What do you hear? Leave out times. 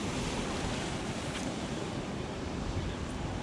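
Sea surf washing against a rocky shore, with wind buffeting the microphone: a steady rush of noise.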